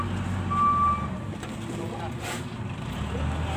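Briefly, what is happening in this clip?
Steel shovels scraping and knocking into a sand pile and on concrete, with wheelbarrows clattering, in irregular sharp strokes.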